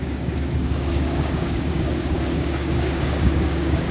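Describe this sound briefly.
Sea swell washing and splashing against coastal rocks, with wind rumbling on the microphone.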